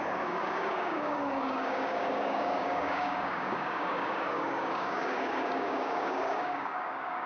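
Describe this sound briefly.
Track-day cars running at speed around the circuit, more than one engine heard at once, their pitch rising and dropping with throttle and gear changes.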